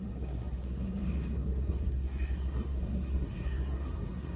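Short, high-pitched cat meows, repeated many times, over a steady low rumble.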